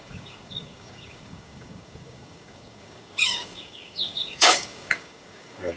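A compound bow being shot: one sharp, loud crack of the string release about three-quarters of the way in, with a fainter click about half a second later. Faint high chirps sound before the shot.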